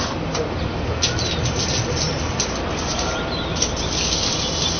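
Parchment paper and aluminium foil rustling and crinkling in quick, irregular bursts as a cauliflower pizza crust on parchment is laid onto a foil-lined pizza stone in the oven, with a few faint short high chirps.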